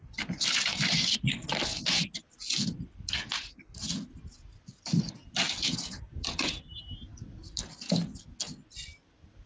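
Irregular short bursts of crackling and rustling noise over a Zoom call's audio, dying away about eight and a half seconds in.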